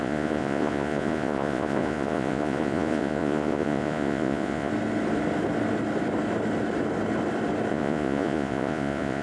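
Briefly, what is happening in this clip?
Honda Giorno 49cc scooter's small four-stroke single-cylinder engine running steadily while riding, a constant drone with wind noise, its pitch shifting a little with road speed.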